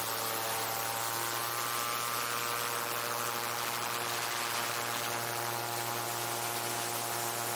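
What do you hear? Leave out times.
Autogyro's engine and propeller running steadily in flight, over heavy wind rush on the onboard microphone.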